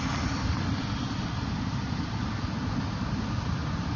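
Steady low rumbling noise on the camera microphone, with an even hiss over it and no distinct events.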